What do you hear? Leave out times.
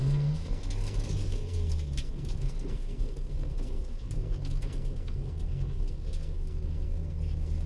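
Car engine running with a steady low rumble.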